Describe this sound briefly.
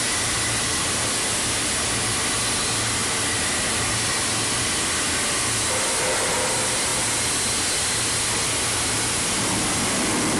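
Loud steady industrial noise of a steel fabrication shop with a low machine hum.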